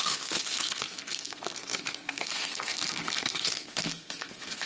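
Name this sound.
blister pack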